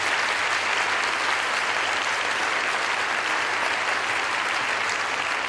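Sustained applause from a large seated audience in a hall, a dense steady clatter of many hands clapping that eases slightly near the end.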